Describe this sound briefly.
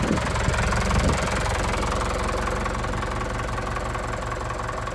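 Mitsubishi Canter truck engine idling steadily with an even, knocking clatter, heard from beneath the truck.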